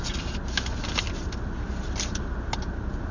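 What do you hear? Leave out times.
Paper rustling and light crisp clicks as cards, envelopes and sticker packs are handled, over a steady low rumble.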